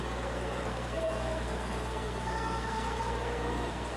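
Hushed church interior: faint room tone with a steady low electrical hum and a few soft, held tones drifting in and out.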